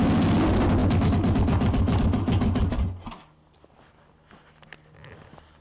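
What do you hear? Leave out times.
1986 Honda Shadow 1100's V-twin running loud through an open exhaust, with a slight miss that the owner says it still has.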